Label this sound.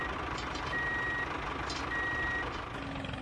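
vehicle engine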